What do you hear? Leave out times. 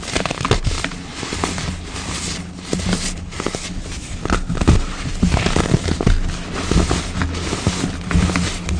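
Hands squeezing and crumbling blocks of baking soda into powder: a dense, irregular run of crunches and crackles.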